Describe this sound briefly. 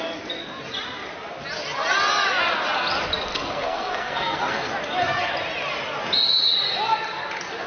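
Live basketball game in a gym: the ball bouncing on the hardwood court and shouting voices, echoing in the large hall.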